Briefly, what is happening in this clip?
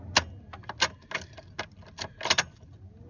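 A key ring jangling and clicking at the truck's ignition switch.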